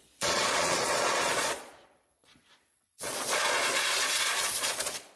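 Compressed-air blow gun giving two loud hissing blasts, about a second and a half and two seconds long, blowing grinding dust out of the broken fiberglass fender area.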